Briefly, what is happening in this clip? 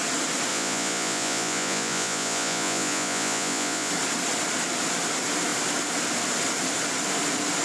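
Automatic tunnel car wash equipment running: a loud, steady roar with a few steady hums running through it.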